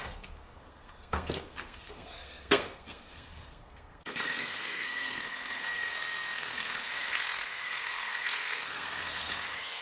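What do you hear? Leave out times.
Cordless reciprocating saw cutting through an old French door frame in two runs.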